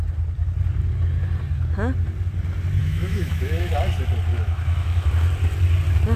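Steady low rumble of a motorbike engine running, with no clear revving.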